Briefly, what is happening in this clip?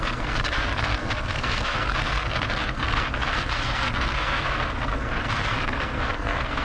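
Steady road and wind noise of a car driving at freeway speed.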